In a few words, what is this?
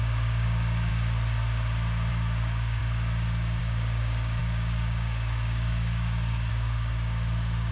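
tractor engine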